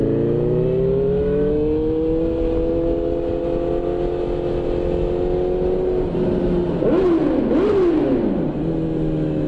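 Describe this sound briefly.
2005 Suzuki GSX-R 1000 inline-four engine under way, heard from the rider's seat.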